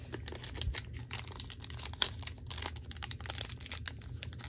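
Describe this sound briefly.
Foil booster-pack wrapper crinkling and tearing as it is opened by hand.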